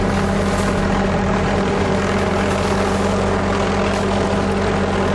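A large engine running with a steady, even drone.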